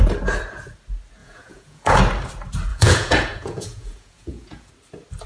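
Nerf mini basketball shots hitting an over-the-door mini hoop: sharp thuds against the backboard and door, one at the start and two about a second apart near the two- and three-second marks, each with a brief rattle, then a few light knocks.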